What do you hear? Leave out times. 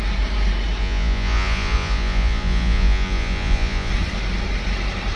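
Road and engine noise heard inside a moving car's cabin: a steady low rumble.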